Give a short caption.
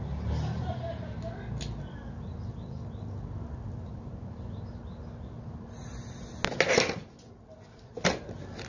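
Handling noise from a tobacco pipe being worked on close to the microphone: a handful of short, sharp sounds.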